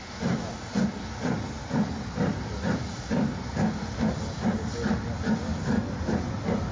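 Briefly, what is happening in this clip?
Three-cylinder Jubilee class 4-6-0 steam locomotive 45690 'Leander' working a train away.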